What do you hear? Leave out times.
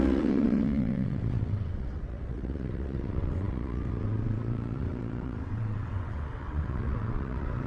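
City street traffic.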